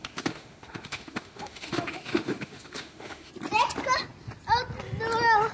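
Sharp knocks of a football being kicked and shoes scuffing on a gritty driveway, then a small boy's high-pitched crying wail about three and a half seconds in, rising again and held for more than a second near the end.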